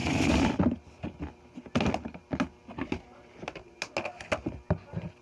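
Hands rummaging in a plastic storage bin of small toys and boxes: a brief rushing scrape at the start, then a run of sharp clicks and knocks as plastic and cardboard items are moved about.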